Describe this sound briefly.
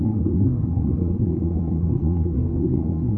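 Airliner cabin noise in flight: a steady, deep rush of engines and airflow, with a faint steady hum above it.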